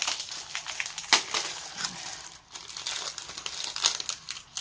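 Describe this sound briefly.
Clear plastic wrapping crinkling as hands unwrap a rolled diamond painting canvas. The crackling comes in irregular bursts.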